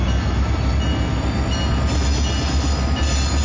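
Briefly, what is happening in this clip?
Norfolk Southern freight train's air horn sounding the grade-crossing signal of four blasts, roughly long, long, short, long.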